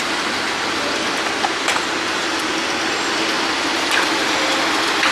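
Steady outdoor traffic noise with a faint low engine hum, broken by three sharp clicks about one and a half, three and a half and five seconds in.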